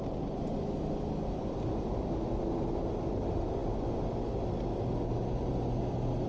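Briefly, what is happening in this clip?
Alfa Romeo car's engine and road noise heard from inside the cabin under acceleration.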